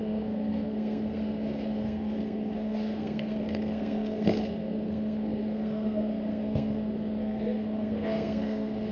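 A steady, unchanging hum over a dense low rumble, with faint distant shouts of football players and a single sharp knock about halfway through.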